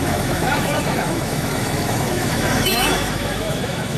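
Busy street ambience: crowd chatter and passing traffic, with one brief, loud pitched sound just before three seconds in.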